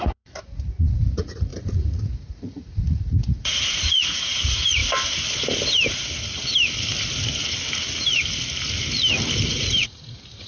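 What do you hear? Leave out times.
Birds chirping faintly, with a few knocks and clicks as bowls and cut tomatoes are handled.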